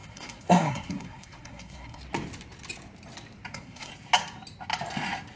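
Scattered light clicks and rustling as electrical cable is handled and fed into a metal switch box, with a short low vocal sound about half a second in.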